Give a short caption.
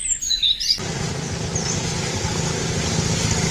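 Small birds chirping and calling.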